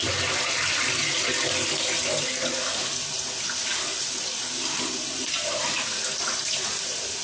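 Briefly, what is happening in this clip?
Onions and curry leaves frying in an iron kadhai, a steady sizzle.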